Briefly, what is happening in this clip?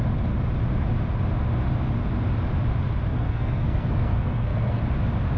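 Motorcycle cruising at a steady speed: a constant rush of wind and road noise with a low engine drone underneath, unchanging throughout.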